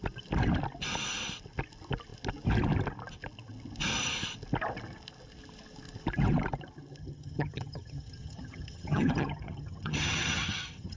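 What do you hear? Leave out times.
Scuba diver breathing through a regulator underwater: a hiss through the demand valve on each inhale.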